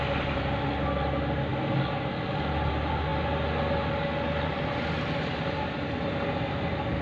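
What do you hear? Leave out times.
Steady engine and road noise of traffic on the move close behind an ALS intercity bus, a continuous drone with a constant hum and no sudden events.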